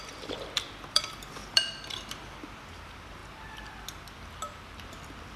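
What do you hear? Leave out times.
Metal spoons and forks clinking against ceramic soup bowls as people eat, in scattered sharp clinks.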